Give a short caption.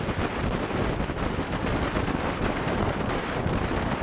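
Continuous wind noise buffeting the microphone of an action camera on a Porsche Cayman S driving at highway speed, with the car's running noise underneath.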